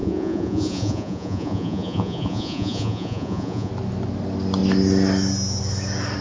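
A steady low mechanical hum with evenly spaced pitches. About four and a half seconds in, a steady high insect buzz joins it.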